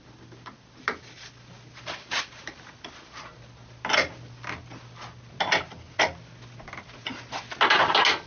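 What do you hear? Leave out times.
Scattered clicks, knocks and clunks of metal and wood as a square maple blank is clamped in a metal four-jaw lathe chuck with its T-handle chuck key and the tool rest is set in place.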